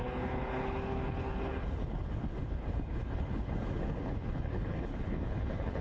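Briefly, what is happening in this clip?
Gilera Runner FX scooter's 172cc single-cylinder two-stroke engine running hard on track.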